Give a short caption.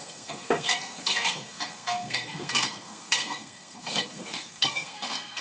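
Unpacking furniture: plastic wrapping and cardboard rustling and crackling, with irregular clinks and knocks from metal frame parts being handled.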